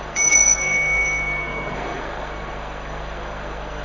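Altar bell rung by the server during the silent Canon of the Mass, signalling a moment at the altar. Two or three quick strikes come about a third of a second in, then a high, clear ring fades away over about two seconds.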